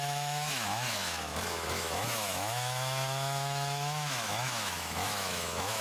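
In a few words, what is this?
engine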